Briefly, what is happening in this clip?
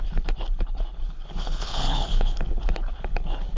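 Mountain bike ridden fast down a dirt trail: wind buffeting the bike-mounted camera's microphone, with the bike's chain and frame rattling in rapid clicks and knocks over the bumps.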